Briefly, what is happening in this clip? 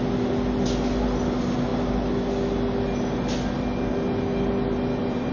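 ATC CNC router running, its spindle machining a sheet panel as the gantry travels, over the steady hum of the machine and its dust extraction.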